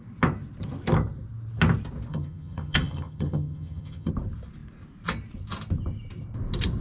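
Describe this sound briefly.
Metal tools and parts clanking and knocking irregularly while a tractor's replacement PTO half shaft, U-joint and yoke are fitted.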